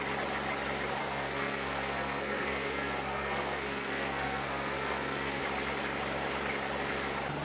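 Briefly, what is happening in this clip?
Boat engine running steadily under way: a constant drone with a loud hiss of wind and water over it. The drone's pitch and tone change abruptly a few times.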